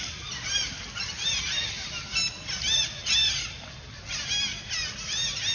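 Animal calls: runs of short, high, arching squeals, several overlapping, loudest about two and a half seconds in, over a steady low rumble.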